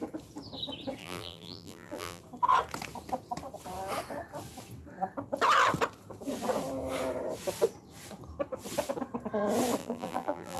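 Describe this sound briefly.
Desi chickens clucking.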